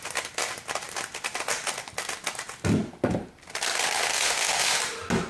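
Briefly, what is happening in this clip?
A GAN 356 XS speedcube being turned quickly by hand: a clatter of rapid plastic clicks in runs.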